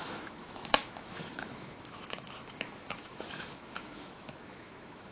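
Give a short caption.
Staffordshire bull terrier puppy gnawing a dried pork aorta chew: a run of small crunching clicks.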